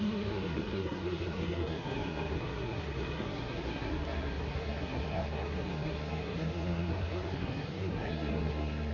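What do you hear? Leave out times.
Passenger ferry's engine running with a deep, steady drone and a thin high whine. A lower engine note slides down and back up a few times as the ferry manoeuvres toward the pier.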